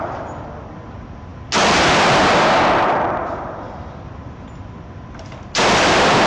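Two rifle shots from a Smith & Wesson M&P15 AR-15, one about two seconds in and another about four seconds later. Each is a very loud blast that overloads the phone microphone and then booms and dies away slowly off the concrete walls of an indoor range.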